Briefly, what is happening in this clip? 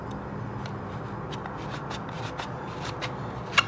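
Light clicks and paper rustling from a banknote being fed into a clear plastic magic money-maker roller box as its knob is turned, scattered through.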